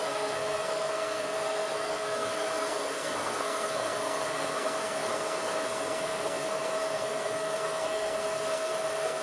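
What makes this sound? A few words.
boring machine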